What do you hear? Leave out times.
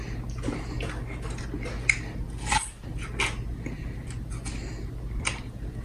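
Chimpanzee biting and chewing pieces of mini watermelon.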